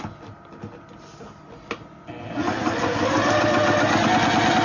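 Juki TL-2010Q straight-stitch sewing machine starting up about two seconds in and sewing through fabric at its middle speed setting, about 750 stitches per minute: a fast, even rhythm of needle strokes with a motor whine that rises briefly, then holds steady. Before it starts, a few light clicks.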